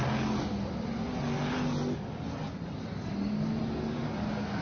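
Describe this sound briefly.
Pack of BriSCA F1 stock cars with V8 engines racing round the oval, engine notes rising and falling as the drivers accelerate and lift, with louder surges each time cars pass close by.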